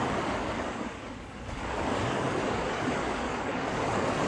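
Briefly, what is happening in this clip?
Ocean surf.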